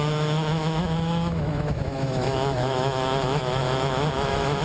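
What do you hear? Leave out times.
Onboard sound of a racing kart's two-stroke engine at full throttle, its pitch climbing slowly along the straights and dropping sharply several times as the driver lifts off for the corners.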